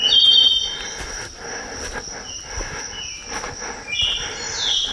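Forest ambience: a steady high insect drone, with a bird's bright chirping call about half a second in, the loudest sound, and more chirps near the end. Footsteps on a leaf-littered trail sound underneath, about two a second.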